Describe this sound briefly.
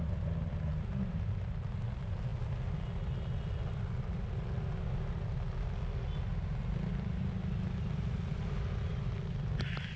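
Heavy typhoon rain pouring onto a flooded city road as motorcycles, buses and cars drive through the water, with a deep steady rumble of traffic.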